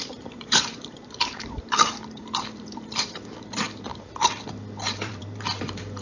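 Someone chewing crunchy food: about a dozen crisp crunches at a steady pace of roughly one every 0.6 seconds, the first the loudest.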